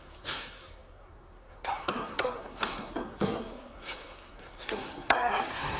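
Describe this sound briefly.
Hand pump on a vacuum fluid extractor being worked up and down, each stroke a rasping draw, drawing fluid out of the motorcycle through a hose.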